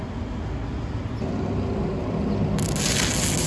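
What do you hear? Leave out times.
Stick (shielded metal arc) welding arc crackling and sizzling steadily as the rod burns.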